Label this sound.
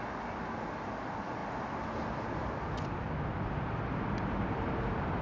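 traffic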